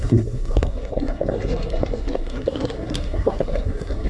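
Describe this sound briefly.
Underwater sound as heard by a camera held underwater: a muffled low rumble of moving water with many scattered sharp clicks and crackles, and gurgling now and then.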